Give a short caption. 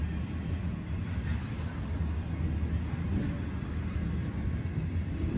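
Double-stack intermodal freight train rolling past close by: a steady low rumble of the cars running on the rails.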